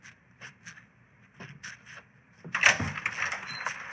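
A few soft footsteps, then about three seconds in an office door with a glass panel is pulled open with a sudden clatter. A steady rushing noise follows.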